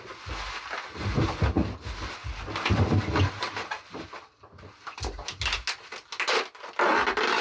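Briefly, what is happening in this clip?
White plastic wrapping rustling and crinkling as an item is wrapped by hand, with knocks of things handled on a table.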